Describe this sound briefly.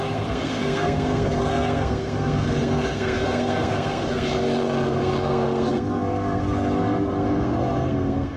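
Racing powerboat engines running hard at speed, a loud steady drone of several tones.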